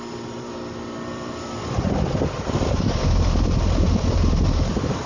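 Goodman heat pump outdoor unit running with a steady electrical and motor hum. About two seconds in, a loud, irregular low rumble of air buffeting the microphone takes over as the air blown up by the condenser fan reaches it.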